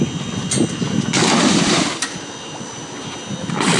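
Open-air rush of wind and water noise, with a burst of louder rushing about one and a half seconds in. Near the end, a person's drawn-out call, rising and then falling in pitch for about a second, as the wakeboarder lands on the water.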